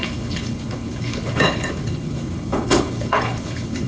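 Spoon knocking lightly against a glass mixing bowl four times while folding a thick, creamy fruit salad, with faint room hum between the knocks.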